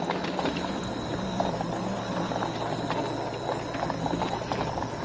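Electric mobility scooter driving over a bumpy grass trail: a steady motor hum with frequent rattles and knocks as it bounces over clumps of grass.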